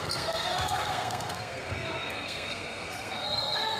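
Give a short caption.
A basketball bouncing on a hardwood gym floor during play, among the voices of players and spectators, echoing in a large gym.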